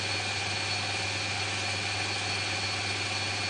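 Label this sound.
lathe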